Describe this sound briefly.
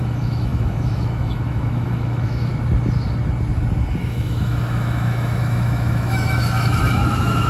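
New York City subway train running on the elevated steel structure with a steady low rumble.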